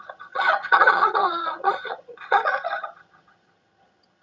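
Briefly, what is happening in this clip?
Girls laughing and giggling while one has a toothbrush in her mouth.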